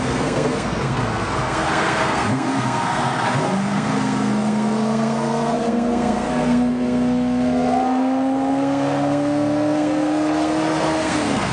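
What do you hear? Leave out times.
2003 Corvette Z06's LS6 V8 with long-tube headers and Borla Stinger exhaust, heard from inside the car under hard acceleration on a race track.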